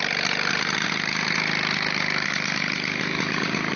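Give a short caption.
Riding lawn mower's small engine running steadily and loudly as the mower drives through ditch mud, its pitch wavering slightly up and down.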